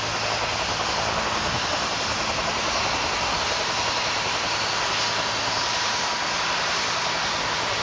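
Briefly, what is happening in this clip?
Helicopter running steadily, a loud constant rush of engine and rotor noise with a low hum underneath.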